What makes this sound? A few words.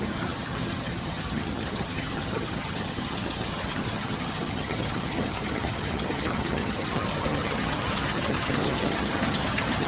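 running water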